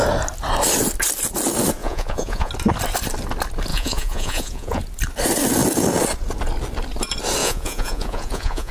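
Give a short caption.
Close-miked slurping of hot and sour glass noodles out of a bowl of soup, with wet chewing between.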